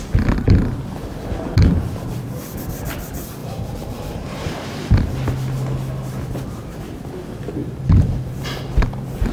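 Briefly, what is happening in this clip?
Soft rubbing of a cotton cloth on a leather boot, broken by about six sharp taps and knocks.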